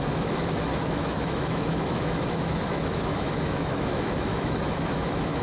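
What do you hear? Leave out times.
Steady rush of airflow and engine noise inside a Boeing 737-400 Classic's flight deck on descent during the approach, with a constant low hum underneath.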